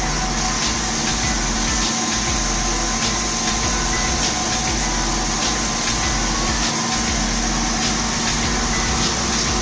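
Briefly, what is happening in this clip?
Unique 2722 CNC door machining center running a cycle: a steady machine hum from its router motors.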